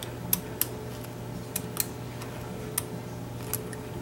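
Lishi HU100 pick working the wafers of a Chevrolet wafer-type car door lock under tension, giving about six small, sharp, irregularly spaced clicks as the pick's arm pushes on individual wafers. A faint steady hum runs underneath.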